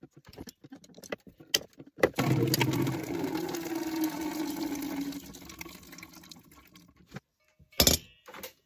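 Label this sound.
water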